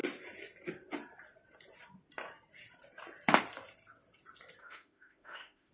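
A knife slitting packing tape on a cardboard box: irregular scrapes, short clicks and cardboard rustling, with one sharp metallic clatter about three seconds in as the knife is laid down on the concrete.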